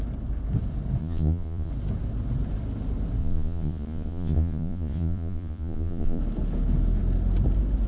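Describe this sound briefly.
Road noise inside a moving car on a wet street: a steady low rumble of engine and tyres, with a few light ticks now and then.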